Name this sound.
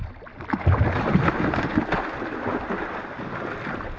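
water splashing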